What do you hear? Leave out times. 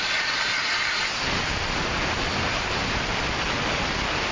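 CNC cutting torch cutting through thick steel plate: a loud, steady hiss.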